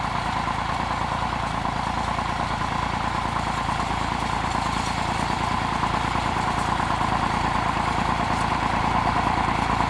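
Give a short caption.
Vintage Massey Ferguson 35 tractor engine running steadily while it tows a harrow, growing louder as the tractor comes closer.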